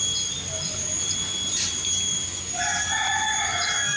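A rooster crows once, starting about three seconds in and lasting about a second and a half, over a faint steady background hum.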